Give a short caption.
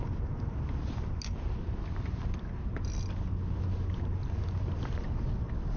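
Wind on the microphone and choppy water lapping around a small fishing boat, with scattered light clicks.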